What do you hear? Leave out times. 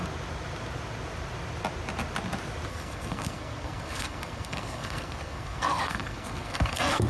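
A cardboard watch box being handled and unfolded, with light scrapes and taps. A few sharp knocks sound as boxes are set down on a wooden table.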